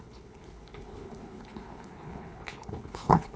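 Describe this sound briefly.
A small white dog licking a man's nose and face close to the microphone: irregular wet licks and tongue smacks.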